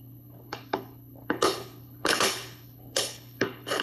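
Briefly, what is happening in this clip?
Drinking from a thin plastic water bottle: a string of sharp crackles and pops as the bottle caves in with each pull, along with swallowing.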